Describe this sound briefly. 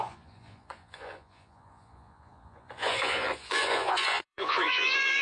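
Cat meowing.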